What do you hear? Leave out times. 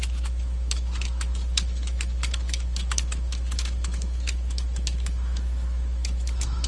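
Typing on a computer keyboard.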